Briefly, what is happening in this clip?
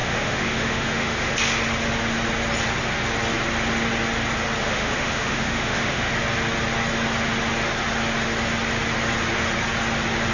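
R160 subway train standing at the platform with its doors open, its air-conditioning and onboard equipment humming steadily with a few constant tones.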